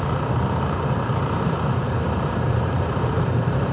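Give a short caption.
Inside a city bus crawling in traffic: its engine runs steadily with a low cabin rumble.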